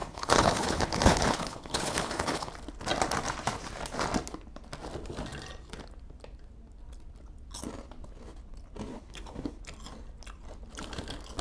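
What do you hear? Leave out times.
Crinkly plastic snack bags of Takis and Flamin' Hot Cheetos being handled and shaken out, the crunchy chips rattling onto a plate, in several bursts.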